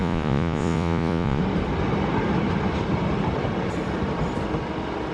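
Container freight train's wagons rolling past close by, a steady rumble of steel wheels on the rails, easing off slightly toward the end.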